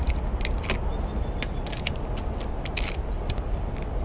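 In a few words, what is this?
ratchet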